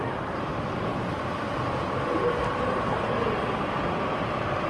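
O-scale two-rail model passenger train running past on its track: a steady rolling rumble of wheels on rail with a light motor whine, growing a little louder after about two seconds as the train comes by.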